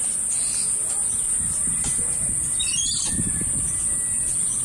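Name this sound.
bird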